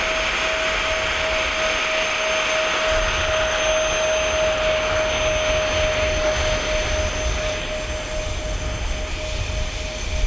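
Two 50 mm Dr Mad Thrust electric ducted fans on a foam RC Boeing 747 model running at full throttle: a steady high whine with rushing air, held for about ten seconds, then spooling down near the end. This is a take-off run across grass that is throttled back when the model fails to lift off.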